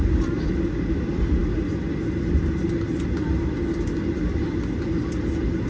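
Steady low rumble inside the cabin of a Boeing 737-800 with its engines running, with a thin steady high tone above it.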